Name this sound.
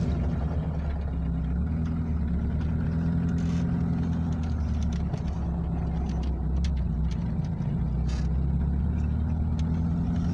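car engine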